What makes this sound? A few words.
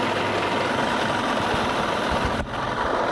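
outboard motor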